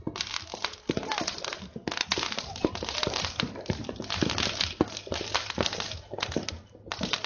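Firecrackers and fireworks going off across the city, many overlapping sharp pops and cracks in an irregular, continuous crackle, easing off briefly about six and a half seconds in.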